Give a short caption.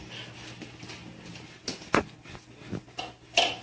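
Cats eating dry kibble from plates on the floor: scattered small clicks and crunches.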